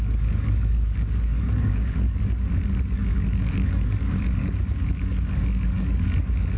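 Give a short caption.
Ultralight aircraft engine running, with wind rushing over a strut-mounted camera.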